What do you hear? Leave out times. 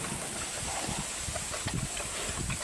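A bear chewing and gnawing a watermelon.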